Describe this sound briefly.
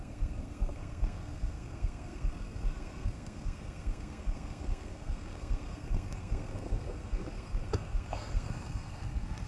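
Wind buffeting the microphone: a gusty low rumble.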